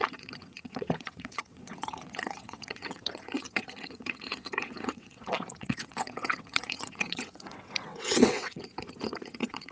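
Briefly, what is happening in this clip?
Close-miked eating sounds: wet chewing and lip smacking of chewy rice cakes and chicken in spicy tteokbokki sauce, as a dense run of small sticky clicks.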